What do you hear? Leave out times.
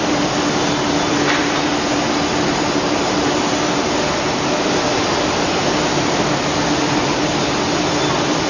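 A 1250 double twist stranding machine (buncher) and its wire pay-off reels running at speed: a steady, even machine noise with a low hum underneath.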